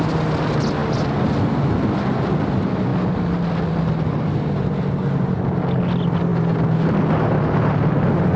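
Stock Suzuki Raider 150's single-cylinder engine held at high revs on a top-speed run, with a steady note. Wind and road rush sit over it.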